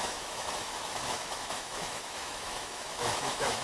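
Steady rushing outdoor background noise, like wind on the microphone, with no bang. A few faint short sounds come near the end.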